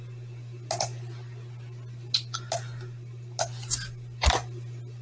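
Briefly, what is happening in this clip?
Computer mouse and keyboard clicks: about eight separate sharp clicks.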